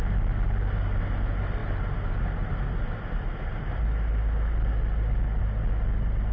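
Steady driving noise of a vehicle travelling along a paved road: road and wind noise over a heavy low rumble.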